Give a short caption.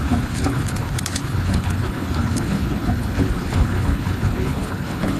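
Outdoor riverside ambience: a steady low rushing noise with a few scattered sharp crackles.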